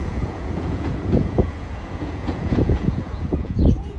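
Class 158 diesel multiple unit running as it draws in along the platform: a steady low rumble, broken by several low thumps of wind on the microphone.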